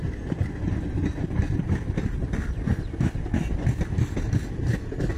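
Indian Railways passenger coaches running past on the near track: a steady rumble of wheels on rail with rapid, irregular clattering of the wheels.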